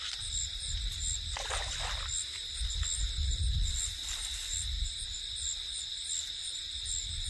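Chorus of insects calling: a steady high trill with a higher chirp repeating a few times a second, with low rumbling and a few faint knocks about one and a half seconds in.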